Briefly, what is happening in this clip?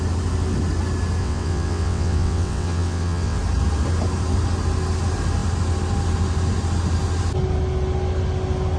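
Fire truck's engine and water pump running steadily under load, a constant low drone with a rushing hiss of water from the hose stream.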